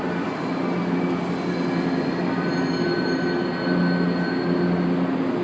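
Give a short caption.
São Paulo Metro train standing at the platform, its onboard equipment giving a steady hum with a low tone that keeps switching on and off in short pulses, over faint high whines.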